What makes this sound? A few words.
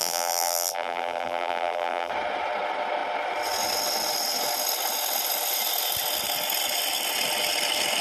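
wood lathe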